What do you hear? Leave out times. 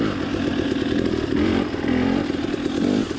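Dirt bike engine revving up and down over and over under changing throttle on an off-road trail.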